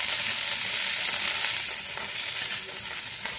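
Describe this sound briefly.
Freshly washed coriander leaves sizzling as they hit hot oil in a frying pan.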